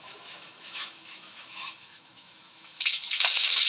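Cumin seeds tipped into hot oil in a kadai (wok), starting to sizzle and crackle loudly and suddenly about three seconds in after a quiet stretch.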